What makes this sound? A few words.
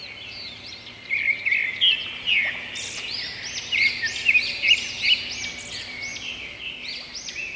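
bird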